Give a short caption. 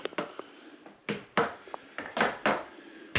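Irregular footsteps, knocks and short clatters of someone moving about a wooden boat cabin, with the hollow, close sound of a small room.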